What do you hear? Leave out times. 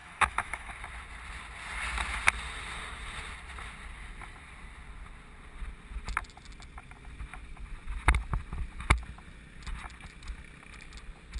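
Mountain bike ridden on pavement, heard from a camera on the bike: wind buffeting the microphone with a steady rumble. Several sharp knocks and rattles come as the bike goes over bumps.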